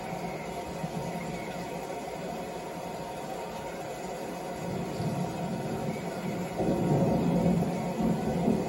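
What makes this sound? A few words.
television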